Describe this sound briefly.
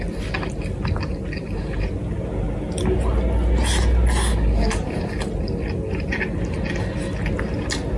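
Close-miked chewing of a mouthful of nasi goreng pattaya, fried rice wrapped in omelette.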